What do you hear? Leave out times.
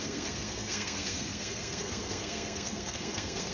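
Heard from inside the cab of a Hitachi PHA-20 diesel-electric locomotive: the engine drones steadily while the train rolls on. Irregular clicks and clatters come from the wheels running over rail joints and points.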